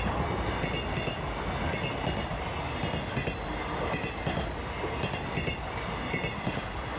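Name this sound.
freight train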